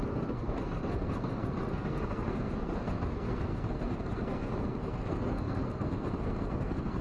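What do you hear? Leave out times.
Steady engine and tyre noise of a car cruising on a highway, heard from inside the cabin.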